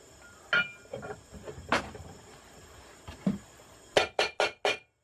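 Metal knocks and clinks as the steel rotor of an LG direct-drive washing machine motor, with a bearing at its hub, is fitted down onto its shaft. There are a few scattered knocks, then a quick run of five sharp knocks a little after four seconds in.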